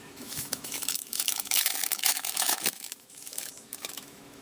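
Plastic-foil wrapper of a hockey card pack crinkling and tearing as it is ripped open. There is a run of crackles about half a second in, loudest in the middle, dying away after about three seconds.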